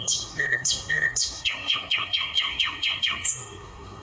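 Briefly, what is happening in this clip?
Thrush nightingale singing two near-identical phrases.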